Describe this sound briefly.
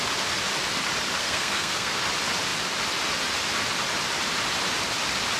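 Small waterfall pouring steadily down a mossy rock face and splashing at its base: a constant, bright hiss of falling water.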